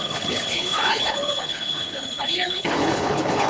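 Metro train heard from inside the carriage: a steady high-pitched whine runs over passengers' voices, then cuts off abruptly about two and a half seconds in, giving way to a rougher running noise with chatter.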